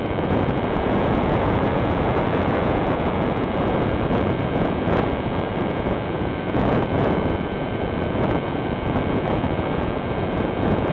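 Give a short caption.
Wind rushing over the microphone of a camera riding on a HobbyKing Fox foam motor-glider.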